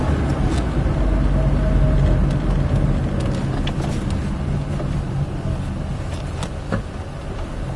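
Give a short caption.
Car engine and road noise heard from inside the cabin, the engine note rising several times as the car pulls away and accelerates through the gears.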